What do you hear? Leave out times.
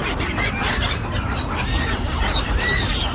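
A flock of gulls calling: many short, overlapping arched cries, over a steady low rumble.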